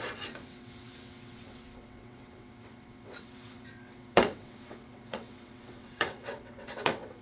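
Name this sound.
weld cleaner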